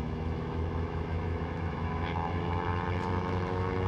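Aircraft engine running steadily, a low hum with a slowly rising pitch as it grows gradually louder.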